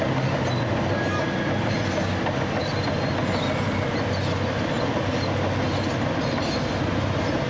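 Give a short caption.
Heavy diesel engines of a Cat 631E wheel tractor-scraper and a Cat D10R crawler dozer running hard under load, with clanking and rattling of steel tracks and metalwork.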